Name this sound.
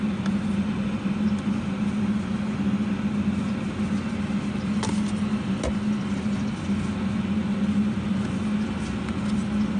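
box handling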